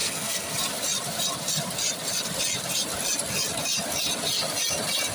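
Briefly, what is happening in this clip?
New Holland 8070 combine harvester running, its engine going steadily under a fast, even clatter from the header and belt drives.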